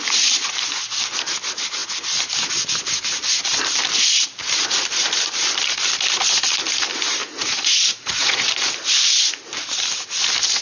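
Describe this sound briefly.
Rubber-gloved hand working a wool pad back and forth over a leather strap, rubbing dye into the leather: a continuous scratchy scrubbing hiss made of many quick strokes.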